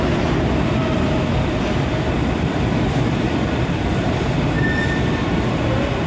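Seoul Subway Line 7 train pulling into the station along the screen-door platform, a steady rumble of wheels and running gear with a short high-pitched tone about four and a half seconds in.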